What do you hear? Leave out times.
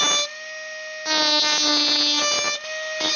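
Handheld micromotor rotary tool running with a steady whine, its small grinding bit scoring lines into a sheet-metal decoy fin in two long passes.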